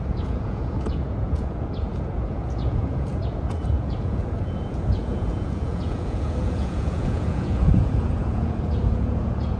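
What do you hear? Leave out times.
Street ambience: a steady low hum of distant city traffic.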